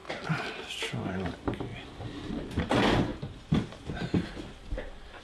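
Handling noise from a model helicopter's carbon-fibre frame as it is picked up and turned around: scattered knocks and clicks, with one loud scraping rustle about two and a half seconds in.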